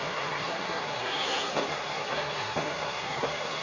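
Steady room hum and hiss, like an air conditioner running, with a faint click just before halfway.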